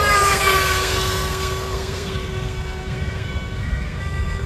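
Electric-motor whine of an RC mono boat with a 3-blade prop running at full speed on 3S. The pitch drops a little as the boat passes close in the first second, then the whine holds steady as it runs away.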